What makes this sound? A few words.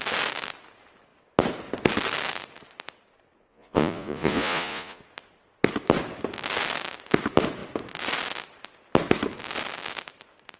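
firework battery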